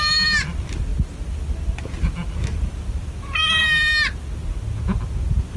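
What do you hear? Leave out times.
Newborn Savanna goat kid bleating.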